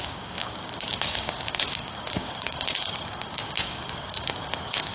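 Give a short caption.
Wood fire crackling.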